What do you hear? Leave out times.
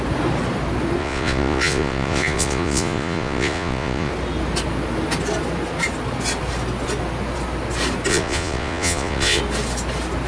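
Metal kitchen tongs and a knife clicking and clinking against a nonstick pan and a stainless steel plate as pita bread pieces are cut and lifted: about a dozen short, sharp clinks at irregular intervals over a low steady hum.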